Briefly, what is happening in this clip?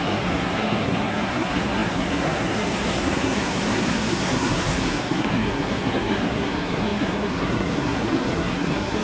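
Water from a waterfall and rapids rushing over rocks, a steady wash of noise.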